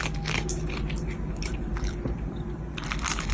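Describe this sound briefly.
Miniature pinscher crunching dry kibble from a stainless steel bowl, in three bouts of sharp crunches with short pauses between.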